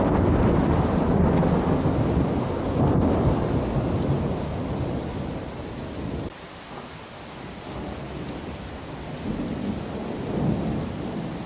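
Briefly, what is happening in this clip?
Thunder rumbling over steady rain.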